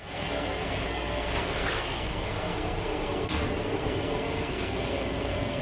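Steady ventilation hum and running noise of a Long Island Rail Road M9 railcar, heard in its small restroom, with a few light clicks and a sharper knock about three and a half seconds in as the plastic toilet seat is handled.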